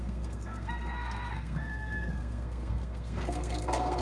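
A domestic fowl calling: a short high-pitched call about a second in, followed by a thinner whistling note, then another call starting near the end.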